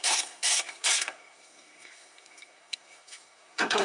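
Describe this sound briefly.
Ratchet with a 10 mm socket on an extension loosening an engine-cover nut.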